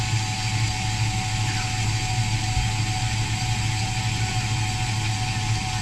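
KitchenAid Classic stand mixer running steadily, its motor humming as the wire whisk beats egg whites with added yolks into batter for chile rellenos.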